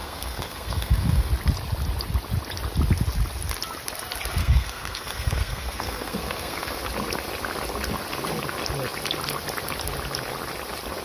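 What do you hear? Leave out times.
Battered breadfruit slices deep-frying in a wok of hot oil: a steady sizzling and bubbling.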